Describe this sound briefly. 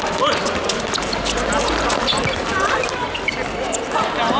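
Football being kicked and bouncing on a hard outdoor court, sharp thuds scattered through, while players shout to each other.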